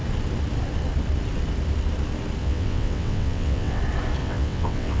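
A steady low rumble, with a few faint clicks and a light rustle from a camera filter's plastic packaging being handled near the end.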